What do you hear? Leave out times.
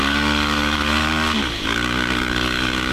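Suzuki sport quad's single-cylinder four-stroke engine under hard throttle, revving up and down as the quad is ridden across sand dunes. The pitch climbs and falls again and again.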